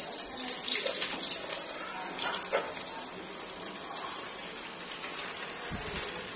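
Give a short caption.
Hot oil sizzling in a kadai as frozen McCain Smiles potato snacks deep-fry.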